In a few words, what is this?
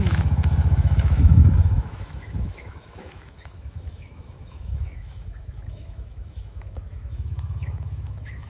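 engine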